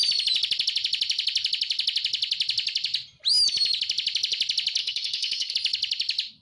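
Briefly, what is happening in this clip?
Bar-winged prinia (ciblek kristal) singing.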